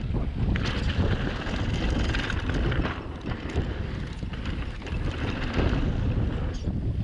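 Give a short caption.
Wind rushing over an action camera's microphone during a downhill mountain-bike run, with steady rumble and scattered knocks from the bike going over rough ground.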